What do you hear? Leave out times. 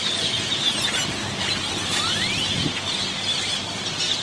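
Great-tailed grackles gathering at a roost, thousands calling together in a dense chorus of squeals and chatter with now and then a rising whistle.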